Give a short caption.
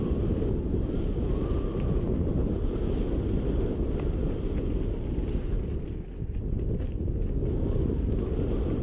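Wind rushing over the microphone of an action camera on a mountain bike descending a dirt trail at speed, a loud, steady, low rumble that dips briefly a few times.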